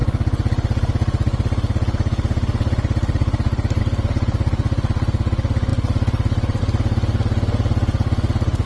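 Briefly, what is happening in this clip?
A small motor vehicle's engine running close by, a steady low drone that starts suddenly.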